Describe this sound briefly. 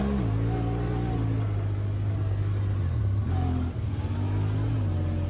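Side-by-side UTV engine running under load. Its pitch rises and falls as the throttle opens and eases off.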